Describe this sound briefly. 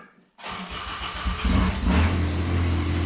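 Ventrac 4500Z tractor's engine starting.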